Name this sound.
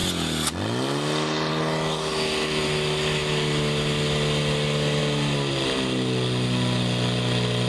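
fire pump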